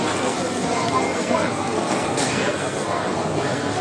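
Indistinct background chatter and general noise of a busy fast-food restaurant dining room, with no voice clear enough to make out words.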